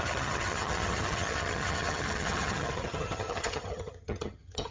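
Electric hand mixer running steadily, its beaters whipping a thick butter, sugar and egg batter in a glass bowl; it stops about four seconds in, followed by a few short knocks.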